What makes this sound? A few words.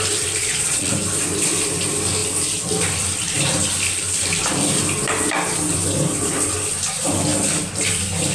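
water tap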